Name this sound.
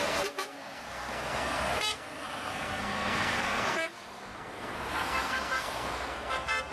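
truck horn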